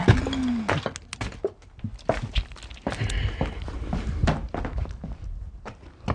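Footsteps and irregular knocks and clatter from a person walking while carrying a camera and flashlight. A short squeak bends in pitch in the first second.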